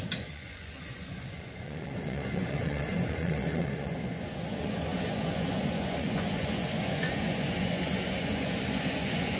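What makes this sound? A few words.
frying meat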